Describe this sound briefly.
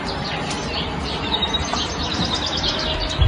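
Outdoor ambience: a steady low background hiss with faint, high bird chirps coming in quick series.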